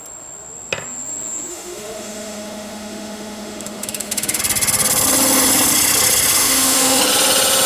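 Wood lathe running with a wooden bat blank spinning, then about halfway through a parting tool bites into the knob end and a loud, steady cutting noise takes over. The parting tool is cutting a groove down to the knob's caliper-set diameter as a sizing guide.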